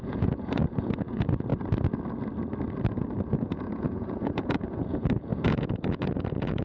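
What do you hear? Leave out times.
DF velomobile rolling at about 43 km/h: steady tyre and road rumble carried through its carbon-fibre shell.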